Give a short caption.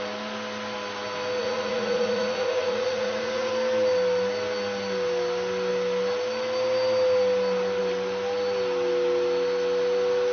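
Upright vacuum cleaner running on carpet: a steady motor whine over a lower hum, the level rising and falling slightly as it is pushed back and forth.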